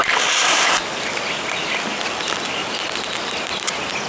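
A wooden safety match struck once on the striking strip of a matchbox: a sharp click, then about half a second of scraping hiss as the head catches and flares, after which the burning match is quiet.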